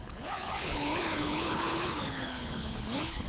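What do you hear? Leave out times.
Electric RC cars' brushless motors whining, the pitch sliding up and down again and again as they accelerate and brake, with bursts of tyres scrabbling on gravel.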